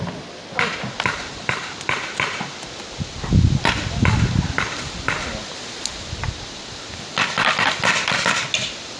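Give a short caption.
Paintball markers firing.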